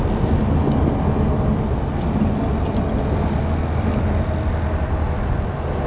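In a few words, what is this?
engine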